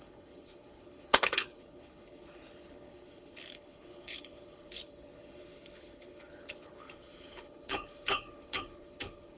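Metal hand tools, sockets and a ratchet, clinking as they are handled. There is one loud clatter about one and a half seconds in, then scattered light metallic clicks and taps, several close together from about seven and a half seconds in, over a faint steady hum.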